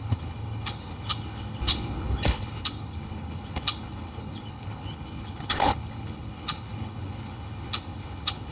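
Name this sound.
air rifle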